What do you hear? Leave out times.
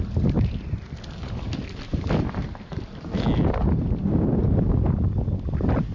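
Gusty wind buffeting a GoPro microphone.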